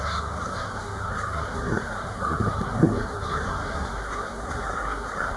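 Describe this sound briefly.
A large flock of crows flying over at dusk, cawing continuously as many overlapping calls in a steady din. A few short knocks stand out over it.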